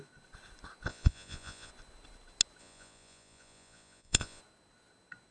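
Scattered sharp clicks and knocks, the loudest about a second in, then a sharp double click about four seconds in, over a faint steady high-pitched whine.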